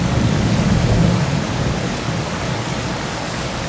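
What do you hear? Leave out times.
Heavy thunderstorm rain falling steadily on pavement and roofs, a constant hiss.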